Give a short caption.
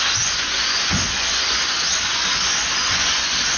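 1/24-scale slot cars racing on a multi-lane track, their small electric motors whining in many quick rising and falling sweeps as they speed up and slow down around the circuit.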